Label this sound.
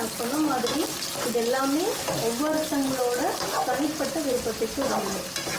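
stir-frying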